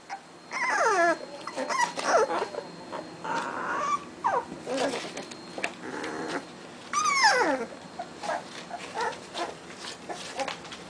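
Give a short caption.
Blue-nose pit bull puppies whining and yelping as they wrestle in play: many short, high calls, several falling in pitch.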